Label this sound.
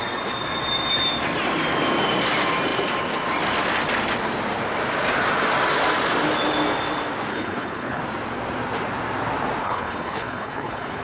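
vehicle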